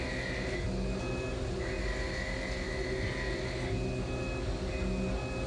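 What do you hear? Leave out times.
CNC lathe running a turning cut with flood coolant spraying onto the tool and workpiece.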